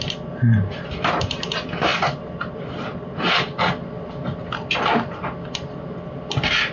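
Scattered light clicks and taps, irregular and sharp, with a brief low sound about a second in.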